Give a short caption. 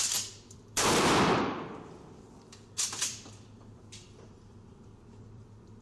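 Gunshots echoing in an indoor firing range.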